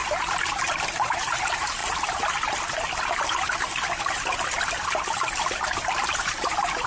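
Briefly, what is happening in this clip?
Aquarium water bubbling and trickling steadily: a stream of air bubbles rising and breaking at the surface makes a dense patter of small pops, now and then a louder one.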